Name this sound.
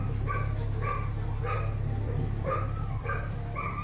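dog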